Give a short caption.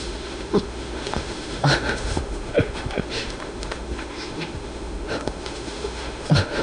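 A cat wrestling a cloth catnip toy on a wooden floor, biting it and kicking it with its hind legs.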